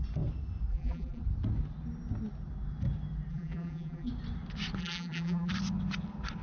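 Footsteps on wooden dock planks, three sharp knocks over a low steady rumble, then fingers rubbing over the handheld camera and its microphone: a quick run of short scratchy hisses near the end.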